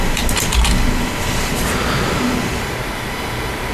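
A few faint keystrokes on a computer keyboard: a short cluster of clicks about half a second in and a couple more near two seconds, over low room hum.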